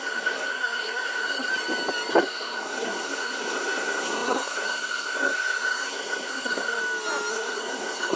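Boat travel lift running as it carries a cabin cruiser in its slings, its drive giving a steady high whine, with a few faint knocks scattered through.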